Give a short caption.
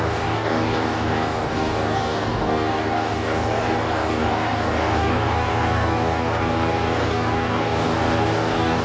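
Engine of a light propeller aircraft running steadily.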